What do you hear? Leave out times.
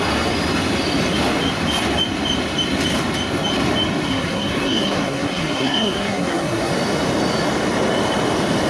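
Freight train of bogie coal hopper wagons rolling past, wheels rumbling over the rails with a steady high squeal.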